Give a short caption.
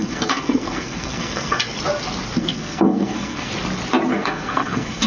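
Breaded chicken pieces deep-frying in a commercial fryer, the oil sizzling steadily. Scattered clicks and knocks of a perforated metal skimmer against the wire basket and fryer.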